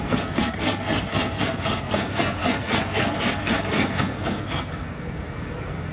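Ice shaving machine grating a block of ice into a bowl: a rhythmic rasping scrape, about five strokes a second, that stops about four and a half seconds in.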